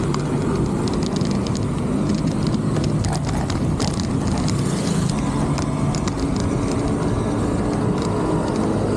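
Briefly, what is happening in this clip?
City road traffic heard while riding a bicycle: a steady rumble of car engines and tyre and road noise.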